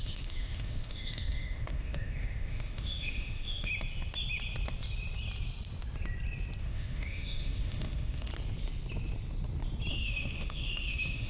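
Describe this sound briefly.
Small wood campfire crackling with scattered sharp pops, under birds singing in short repeated chirping phrases, over a steady low rumble of outdoor noise.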